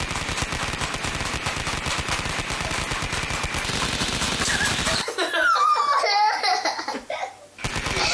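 A fast, even run of sharp clicks, many a second. About four and a half seconds in it breaks off for a couple of seconds of a child's high-pitched giggling, then the clicks start again near the end.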